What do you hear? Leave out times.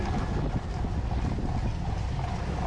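Steady wind noise rumbling on the microphone of a rider's camera, over a cyclocross bike's tyres rolling through loose sand.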